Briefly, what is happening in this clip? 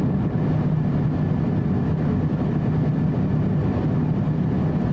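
Steady cabin noise of an Airbus A350-900 in flight, heard from a window seat beside its Rolls-Royce Trent XWB engine. It is a deep, even rumble of engine and airflow, with a faint steady hum above it.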